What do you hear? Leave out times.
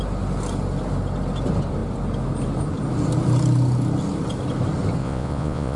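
Minibus engine running and road noise heard from inside the cab while driving.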